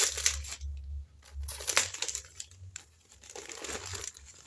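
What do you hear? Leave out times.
Plastic packaging crinkling and rustling in irregular bursts as a foil zip-seal pouch is pulled open and a smartphone in a clear plastic bag is drawn out of it.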